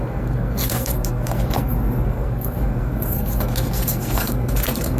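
Oracle cards being handled and shuffled by hand: scattered soft card clicks and rustles, with a few sharper snaps about a second in, near two seconds and near the end, over a faint steady low hum.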